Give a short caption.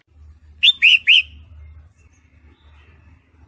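Red-whiskered bulbul calling.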